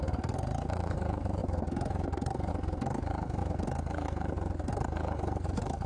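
Royal Enfield Bullet 350's single-cylinder engine idling through a Kawasaki ZX-10R silencer mounted on a C-pipe: a loud, steady train of exhaust pulses.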